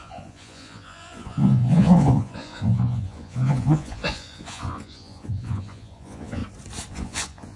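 Cocker spaniel puppy growling in play in short, low bursts, the loudest about one and a half seconds in, with a few scuffs and clicks as it wrestles a big plush ball.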